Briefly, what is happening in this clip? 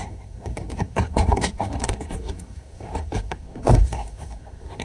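Small plastic clicks, taps and scrapes of a round push-button switch being worked and pressed into a hole in a truck's plastic lower dash panel.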